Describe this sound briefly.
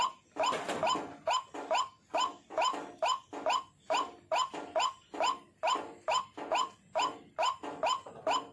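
White-breasted waterhen (ruak-ruak) lure call.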